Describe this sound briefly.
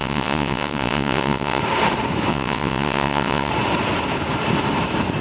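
Jet engines of taxiing F-22 Raptor fighters (Pratt & Whitney F119 turbofans) running at low taxi power: a steady rushing hum with a faint whine.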